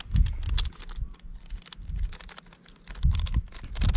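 Rapid crinkling and clicking of a small plastic seasoning sachet being handled and torn open, with a few dull low thumps.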